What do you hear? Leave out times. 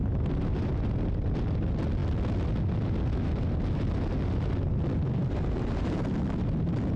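Motorcycle engine revving up and dropping in pitch several times as it pulls away and shifts through the gears.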